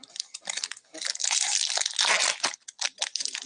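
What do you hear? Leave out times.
Foil hockey-card pack torn open and crinkled by hand.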